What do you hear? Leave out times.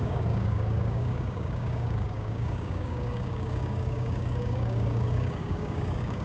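John Deere 5045E tractor's three-cylinder diesel engine running at low revs while the tractor is driven slowly.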